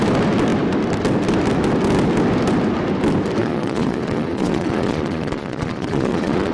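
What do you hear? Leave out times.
Dense fireworks barrage: rapid, overlapping bangs and crackles, very loud and without a break.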